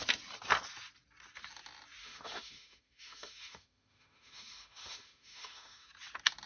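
Paper and journal pages being handled: short rustling, rubbing and scraping sounds with a few sharp taps, the loudest about half a second in and another near the end.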